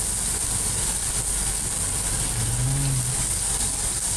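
Sliced baguio beans (green beans) and onion sizzling steadily in hot oil in a nonstick frying pan while a spatula stirs them.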